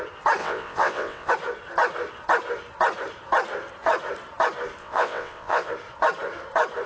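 A young German Shepherd-type dog barking steadily and rhythmically, about two barks a second, at a helper in a hiding blind. This is the bark-and-hold of protection training.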